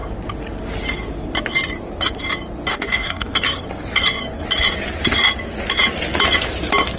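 Loose stone chips clinking and clattering underfoot on a rocky rubble path, in short, irregular, ringing clinks that come more often in the second half.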